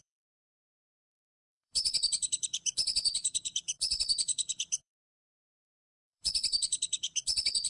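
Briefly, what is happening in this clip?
Whistling duck (belibis) calls: rapid runs of short, high whistles falling in pitch.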